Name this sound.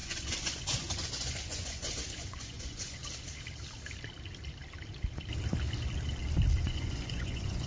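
stream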